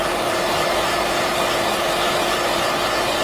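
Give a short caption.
iTeraCare handheld wand's fan blowing warm air, a steady whir with a constant hum.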